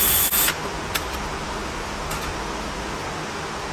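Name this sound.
drill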